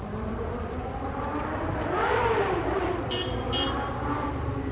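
A motor vehicle passing on a city street over a steady traffic rumble, its engine pitch rising to a peak about two seconds in and then falling away. Two short high beeps sound about three seconds in.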